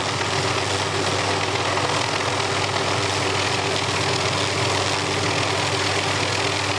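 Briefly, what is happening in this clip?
An engine running steadily, a constant drone that does not rise or fall.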